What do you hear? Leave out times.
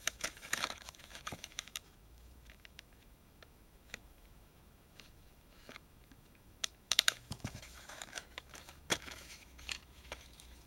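Clear plastic blister pack of a die-cast model car being handled and worked open by hand.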